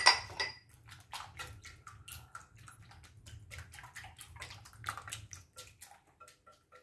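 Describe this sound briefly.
Whisk beating a thin egg-and-milk custard in a glass mixing bowl: rapid, irregular clicking of the whisk against the glass with liquid sloshing.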